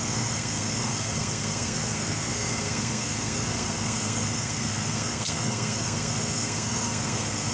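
Steady background hum with a high hiss, like a running machine, and one short sharp click about five seconds in.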